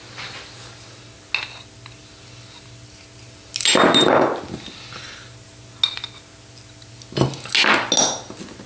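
Tile nippers biting through a ceramic wall tile: two bursts of sharp cracks and crunches about four seconds apart as the tile snaps, with a few small clinks of tile pieces between.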